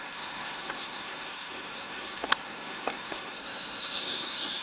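Outdoor ambience: a steady hiss with faint high bird twittering, thicker near the end, and a few sharp clicks, the loudest about two and a half seconds in.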